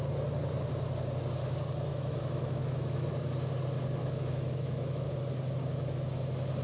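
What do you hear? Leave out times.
An airboat's engine and air propeller running loud and steady.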